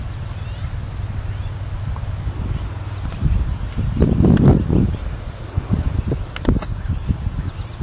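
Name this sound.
insect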